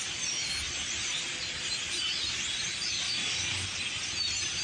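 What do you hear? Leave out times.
A large flock of starlings calling together: a dense, continuous wash of many overlapping high chattering calls, with a few sharp clicks.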